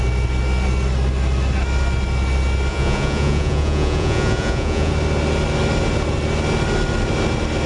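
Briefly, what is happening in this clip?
Single-engine floatplane's piston engine and propeller running at low power while taxiing on the water, heard from inside the cockpit.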